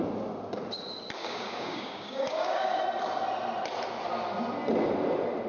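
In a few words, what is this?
pelota ball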